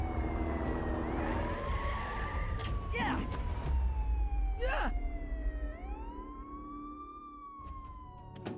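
Police car siren wailing in slow rising and falling sweeps over a low steady rumble. Two short swishing noises cut across it about three and four and a half seconds in.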